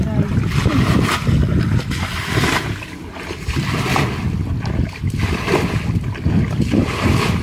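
Muddy water splashing and sloshing as buckets scoop it up and fling it out of a shallow ditch, with wind buffeting the microphone.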